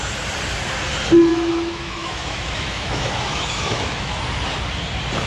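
1/8-scale electric RC truggies racing on a dirt track: a steady rush of motors and tyres with faint rising and falling whines. A short steady tone sounds about one and a half seconds in.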